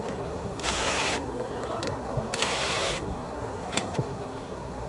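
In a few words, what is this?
cordless drill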